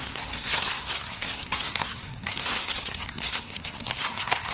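A thin plastic packaging bag crinkling and rustling in irregular bursts as it is handled and pulled off a pair of shark slides.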